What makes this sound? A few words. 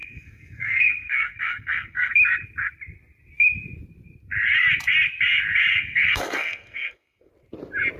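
duck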